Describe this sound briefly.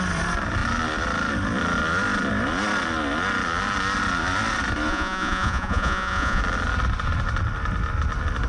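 Kawasaki KDX 220 two-stroke dirt bike engine revving up and falling back again and again as the bike is ridden hard along a rough trail, with a steady low rumble underneath.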